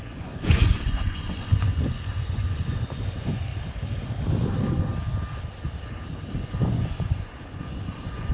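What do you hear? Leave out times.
Low, steady rumble of wind buffeting the microphone.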